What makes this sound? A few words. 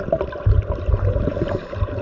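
scuba bubbles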